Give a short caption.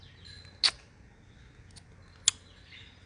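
Pruning shears cutting the bark of a guava branch.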